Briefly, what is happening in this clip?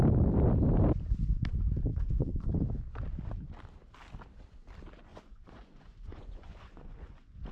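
Hiker's footsteps on sandstone and loose gravel, a steady run of crunching, knocking steps.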